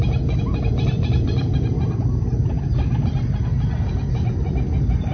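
A decoy white-breasted waterhen in a wire trap cage giving soft clucking calls, over a steady low background rumble and a constant high-pitched whine.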